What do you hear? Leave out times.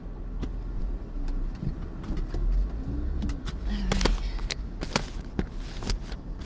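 Car driving, heard from inside the cabin.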